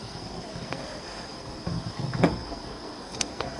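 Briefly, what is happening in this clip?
Crickets and other night insects calling in a steady, continuous high-pitched chorus. Scattered faint clicks and rustles sit over it.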